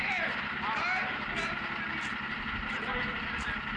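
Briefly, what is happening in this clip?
Diesel engine of a MAN TLF 20/40 fire engine running as the truck moves slowly off.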